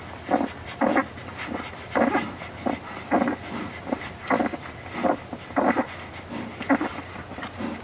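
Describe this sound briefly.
Akita mother and her nursing 12-day-old puppies.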